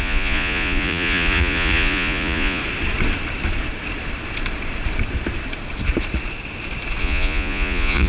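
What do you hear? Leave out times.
Mountain bike riding fast down a dirt and loose-rock singletrack, heard from a helmet-mounted camera. Wind buffets the microphone, the tyres rumble and crunch over the dirt and stones, and the bike gives scattered clicks and rattles.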